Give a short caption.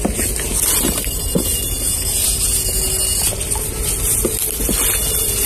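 Backpack electrofishing rig working a shallow ditch: a steady high electrical whine and light water patter as the pole electrodes sweep through the water.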